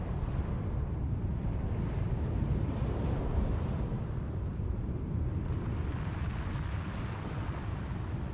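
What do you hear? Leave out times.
Surf breaking and washing up a cobble beach, swelling and fading several times, over a steady heavy rumble of wind on the microphone.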